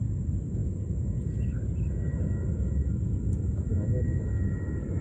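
Steady low outdoor rumble with a thin, constant high-pitched whine over it and faint far-off voices.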